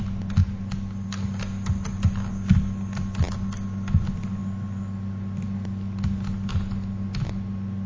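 Scattered, irregular clicks and taps of a computer keyboard and mouse being operated, over a steady low electrical hum.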